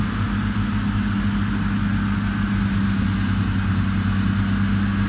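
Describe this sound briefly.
Diesel engines of heavy demolition machinery running with a steady low drone.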